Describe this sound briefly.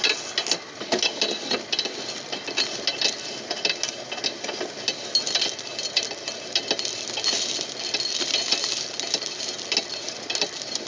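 Inclined feed auger running, its steel tube ringing with a constant irregular patter of clicks and ticks as the material is carried along the metal.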